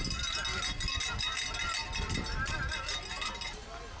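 A spectator's cowbell shaken in rapid, repeated clanks, cheering on passing marathon runners, with voices in the background. The clanking stops just before the end.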